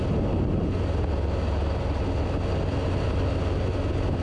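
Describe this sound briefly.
Phantom ultralight aircraft's engine and propeller running steadily in powered flight, a constant low drone with wind rush over it.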